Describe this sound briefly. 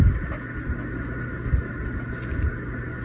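Pencil sketching on paper: light scratching strokes, with a few low bumps of the hand or paper.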